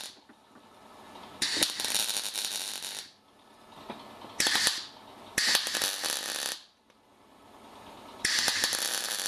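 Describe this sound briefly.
Arc welding a steel patch panel into a car's rear wheel arch.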